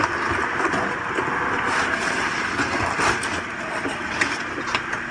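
Cardboard packaging being handled as a folded insert is pulled out of a shipping box and set down: rustling and scraping with scattered small knocks and taps, over a steady background hiss.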